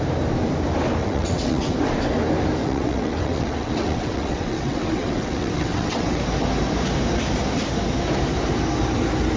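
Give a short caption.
Steady rushing machinery and air noise while walking down the jet bridge.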